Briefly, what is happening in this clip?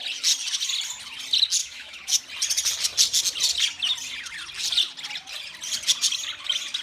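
A flock of budgerigars chattering continuously, with many overlapping sharp chirps and squawks.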